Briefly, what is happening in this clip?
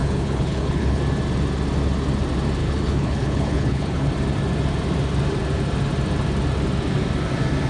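Cabin noise of a small propeller plane in flight: the engine and propeller drone steadily, heard from inside through the cabin walls.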